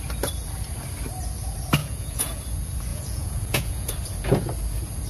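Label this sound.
digging tool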